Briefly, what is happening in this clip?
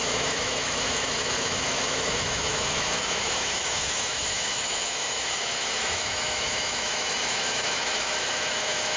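Cooks SW52 band sawmill cutting through a 36-inch-wide stump: its engine running under load with the band blade in the wood, a steady, even noise throughout.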